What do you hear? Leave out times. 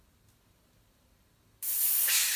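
A green latex twisting balloon being inflated by a pump.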